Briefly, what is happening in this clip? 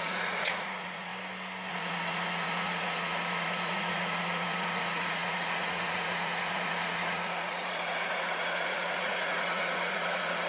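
Bosch GHG 660 LCD heat gun blowing steadily with a constant hum, shrinking heat-shrink tubing over a cable joint.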